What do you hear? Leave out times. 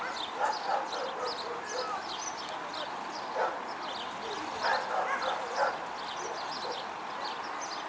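A dog barking in short, irregular calls, several times over the outdoor background.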